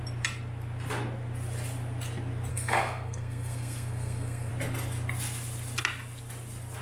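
Metal chopsticks tapping and scraping against a dish of rice and roast meat: a handful of scattered clicks and one longer scrape about three seconds in, over a steady low hum.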